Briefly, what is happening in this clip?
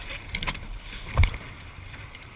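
Wind and water noise aboard a small sailing dinghy under way.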